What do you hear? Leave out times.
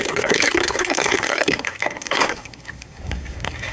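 Car tyre rolling slowly over a row of empty aluminium drink cans, crushing them in bursts of crackling and crumpling metal with quieter pauses between.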